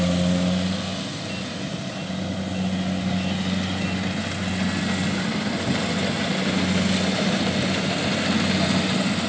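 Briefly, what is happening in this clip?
Kubota DC70Plus rice combine harvester working in the crop: its diesel engine runs steadily under load along with the churn of the cutting and threshing gear, a continuous drone.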